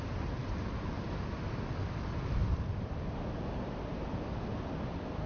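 Wind buffeting the microphone over the steady rush of river current, with a stronger gust about two and a half seconds in.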